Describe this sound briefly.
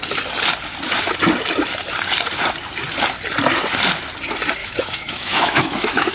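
Muddy canal water being bailed by hand with metal pots by several people at once: an irregular run of scoops and splashes as the water is thrown out.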